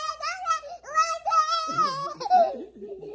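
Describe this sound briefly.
A child laughing and giggling in a high, wavering voice.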